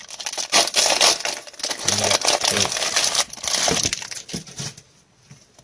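A foil hockey card pack being torn open and its wrapper crinkled by gloved hands, a dense crackling noise for about five seconds. It then gives way to a few soft clicks as the cards are handled.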